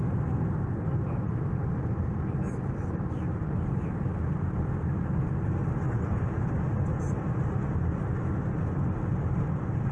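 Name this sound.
car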